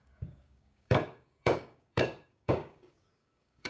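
Large kitchen knife chopping eel on a round wooden chopping block: a light tap, then four sharp chops about half a second apart and a fifth near the end.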